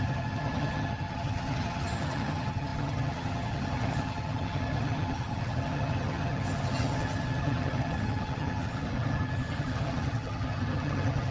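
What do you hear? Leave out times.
Diesel locomotives of a pair of GP38-2 switchers rumbling steadily as they roll slowly in, with a faint steady whine above the engine sound.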